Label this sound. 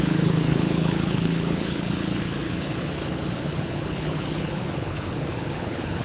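vehicle engine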